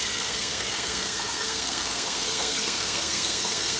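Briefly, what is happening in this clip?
Water pouring out of a gutter downspout and splashing into a plastic water bowl.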